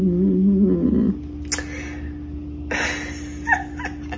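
A woman humming a low, steady note for about a second, then breathy exhales and a short laugh.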